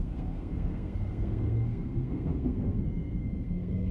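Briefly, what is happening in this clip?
Electric commuter train running on rails, heard from the driver's cab: a steady rumble of wheels and running gear.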